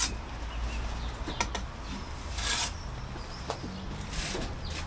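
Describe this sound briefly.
Scattered short scrapes and knocks of hand work on a brick porch opening, around the new lintel and mortar joints.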